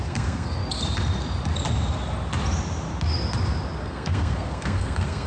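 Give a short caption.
Basketball game on a hardwood court: a ball bouncing in repeated thumps, mixed with short high squeaks of sneakers on the floor.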